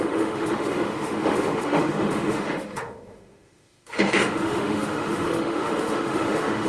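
Electric sliding gate's motor and gear drive running, with the gate rattling along its toothed rack. It runs down about three seconds in, then starts again about a second later and runs to near the end.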